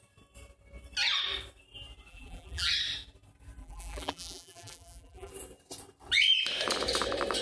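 Caged cockatiels and a rose-ringed parakeet squabbling over a nest: two short harsh squawks a little over a second apart, then near the end a rising call followed by a louder, busy stretch of scuffling and calls.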